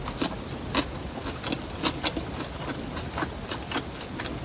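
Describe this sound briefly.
A person biting into and chewing a sandwich in a series of small, irregular wet clicks and soft crunches of bread and fillings.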